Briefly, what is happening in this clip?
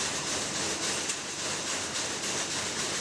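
Factory machinery running, a steady dense rattling clatter with a strong hiss over it.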